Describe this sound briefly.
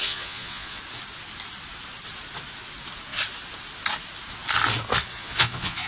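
Paper trimmer cutting card stock: several short strokes of the sliding blade along the rail, with clicks and rustling as the paper is lined up and handled.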